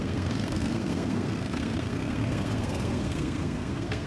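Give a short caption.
A group of motorcycles riding past in a pack, several engines running together with a dense, continuous low rumble that swells and eases as they go by.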